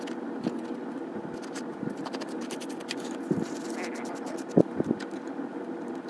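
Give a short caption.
Small metal parts of an HO model streetcar chassis handled and wiped with a paper towel: scattered light clicks and scrapes over a steady low background hum.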